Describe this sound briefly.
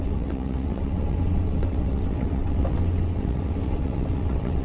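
Semi truck's diesel engine running as the truck drives slowly, heard from inside the cab.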